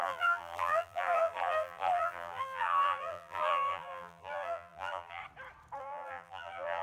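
A pack of beagles baying and yelping on a rabbit's scent, several voices overlapping. The cries are loudest and thickest in the first few seconds and thin out after about four seconds.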